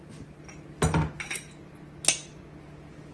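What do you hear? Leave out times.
Metal espresso tools clinking and rattling in a kitchen drawer as a portafilter is lifted out.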